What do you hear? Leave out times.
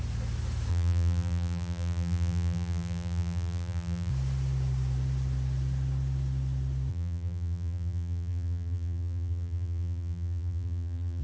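A vehicle engine running steadily with a deep, even hum while driving slowly through standing floodwater on a street.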